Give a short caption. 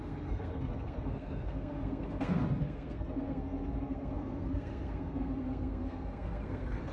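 Metal lathe turning a steel truck axle shaft, the cutting tool giving a steady whining tone as it takes its cut.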